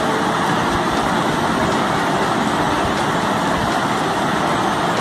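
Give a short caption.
Steady, even background noise with no distinct events, too constant to be the skewering itself.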